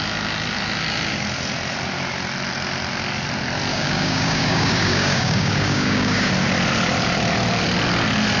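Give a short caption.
Race car engines running flat out in a pack around a dirt oval.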